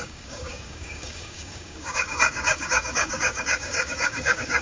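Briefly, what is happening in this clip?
Black oxide Jowo medium steel fountain pen nib writing on paper: faint, quick scratching strokes in several runs of repeated letters, broken by short pauses between rows.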